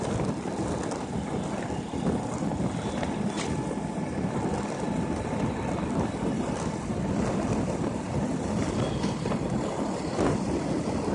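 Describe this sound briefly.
Wind rushing over the microphone of a moving motorcycle, with engine and road noise beneath it in a steady loud roar.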